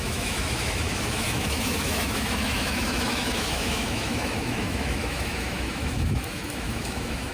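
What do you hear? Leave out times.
Rainy city street ambience.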